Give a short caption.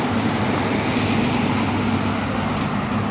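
Road traffic: cars driving past on a city street with engine hum and tyre noise.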